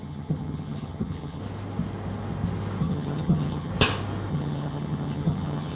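Marker pen writing on a whiteboard: faint short scratching strokes over a steady low hum, with a brief hiss about three and a half seconds in.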